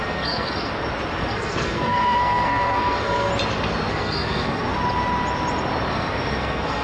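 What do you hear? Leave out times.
Freight cars rolling slowly along the rails as a train is shoved back.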